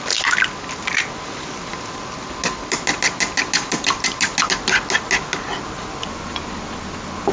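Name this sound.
chopsticks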